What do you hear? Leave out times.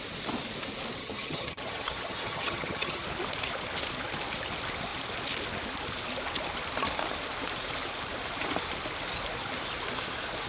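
Wood fire crackling under beef ribs grilling over the embers, with scattered sharp pops and a steady faint sizzle.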